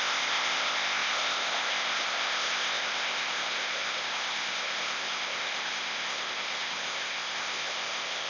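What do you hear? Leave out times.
Heavy rain falling on a sheet roof: a steady, unbroken downpour hiss with no thunder.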